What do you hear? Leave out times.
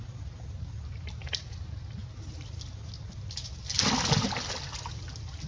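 Shallow stream water splashed as a baby macaque moves through it.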